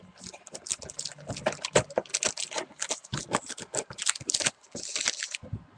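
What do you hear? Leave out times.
Trading-card box packaging being opened and handled by hand: a quick run of scrapes, crinkles and clicks of cardboard and wrapper.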